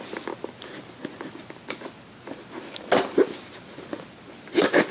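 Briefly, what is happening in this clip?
A mailed package being opened by hand.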